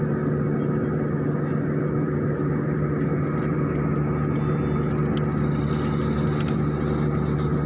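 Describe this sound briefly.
Airliner cabin drone: the engines and airflow make a steady, unchanging hum with a few fixed tones.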